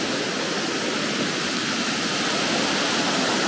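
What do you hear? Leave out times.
A river flowing: a steady, even noise of running water.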